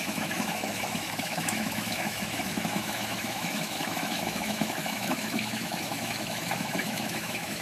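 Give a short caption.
Small rock waterfall in a fish pond, water splashing steadily into the pool.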